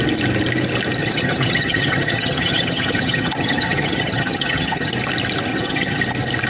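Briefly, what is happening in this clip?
Steady bubbling and trickling of water in a home goldfish aquarium, with many tiny crackling splashes and a faint low hum underneath.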